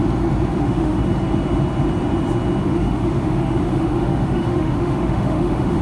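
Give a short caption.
Airliner cabin noise in flight: a steady low rush of engines and airflow through the fuselage, with a faint steady high whine above it.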